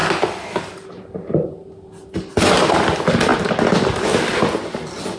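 Paper flour bag rustling and crinkling as a scoop digs into the flour, with small clicks and taps. Two spells, the second starting about two and a half seconds in after a short quiet gap.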